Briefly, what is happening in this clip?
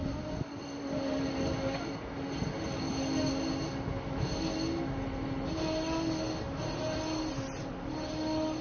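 Amtrak passenger train of stainless-steel Amfleet coaches rolling past.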